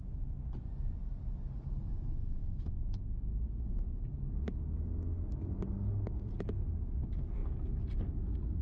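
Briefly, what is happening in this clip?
Steady low engine and road rumble heard from inside a moving car's cabin.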